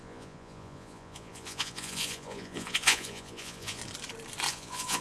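Foil wrapper of an NBA Hoops trading-card pack crinkling and tearing as it is pulled open by hand, with a run of sharp, irregular crackles starting about one and a half seconds in.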